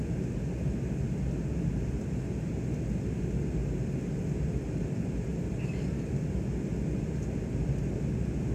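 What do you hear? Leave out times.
Steady cabin noise of an airliner climbing after takeoff: engine and airflow rumble heard from inside the cabin, even and low-pitched throughout.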